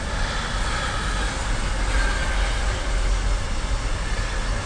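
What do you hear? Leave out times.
Intermodal container freight train passing behind a Class 186 TRAXX electric locomotive: a steady rolling noise of wagon wheels on the rails.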